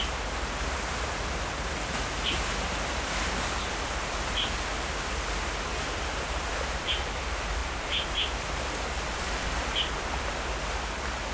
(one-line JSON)
{"title": "天福村, Hsiao Liouciou Island - Birds and waves", "date": "2014-11-01 13:22:00", "description": "On the coast, Birds singing, Sound of the waves\nZoom H6 XY", "latitude": "22.33", "longitude": "120.36", "altitude": "23", "timezone": "Asia/Taipei"}